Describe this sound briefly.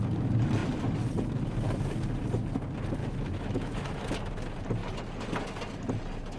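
Rain falling steadily, with wind gusting into a low rumble that swells and eases.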